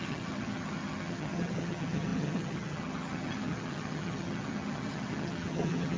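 An engine running steadily with a low hum, swelling louder twice: about one to two seconds in and again near the end.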